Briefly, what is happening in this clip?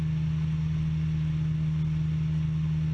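Microlight trike's engine and pusher propeller running steadily in cruise flight: a constant drone that holds one pitch throughout.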